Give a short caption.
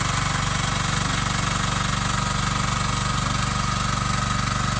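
Engine of a Shanding SD12 mini excavator running steadily while the machine is driven and worked.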